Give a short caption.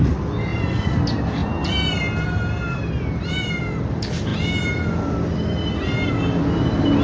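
A calico mother cat and her kittens meowing.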